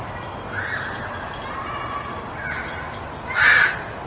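Crows cawing: several calls, the loudest a short harsh caw near the end.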